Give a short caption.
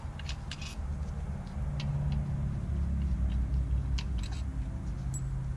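Steel bolts clinking against each other and against the intake manifold as they are handled and set into their holes.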